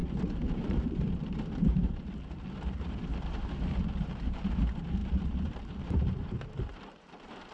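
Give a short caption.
Thunder from a very powerful positive cloud-to-ground lightning strike.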